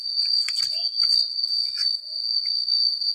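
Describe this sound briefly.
Insects calling: one steady, unbroken high-pitched tone, with a few faint ticks and taps.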